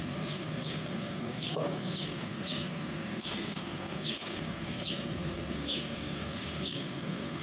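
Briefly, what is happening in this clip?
Kitchen knife cutting raw chicken held in the hand, with many small clicks of the blade through flesh and skin and a few sharper knocks spread through.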